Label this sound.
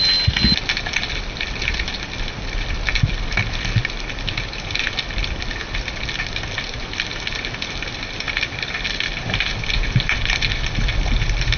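dive watch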